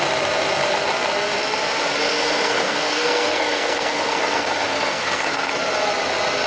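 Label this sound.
chainsaw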